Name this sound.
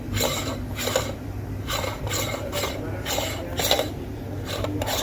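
coffee distributor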